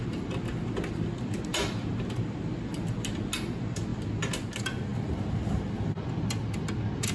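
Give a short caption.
Irregular clicks, taps and knocks of hands working on a desktop PC, handling cables and parts in the steel case and turning a rear-panel screw with a pen-style screwdriver.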